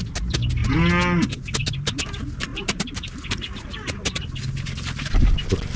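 A slasher blade cutting grass in quick strokes, heard as a run of short swishes and clicks. A farm animal calls once, one drawn-out rising-and-falling call about half a second in. Near the end there is a loud thump.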